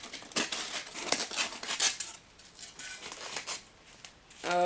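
Packing materials rustling and crinkling as they are handled and pulled from a cardboard shipping box, in many quick, irregular clicks and scrapes. A voice starts near the end.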